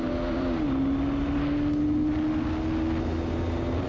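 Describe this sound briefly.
Bajaj Pulsar NS200's single-cylinder engine at full throttle from a standing start on a top-speed run.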